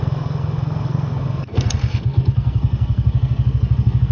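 Small motorcycle engine of a Philippine tricycle (motorcycle with sidecar) running on the move, a steady low drone. About two seconds in, after a brief clatter, it turns to a fast, even putter of the engine firing.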